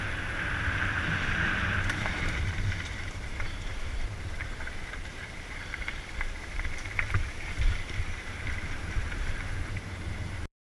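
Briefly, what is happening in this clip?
Riding noise of a fat-tyre mountain bike.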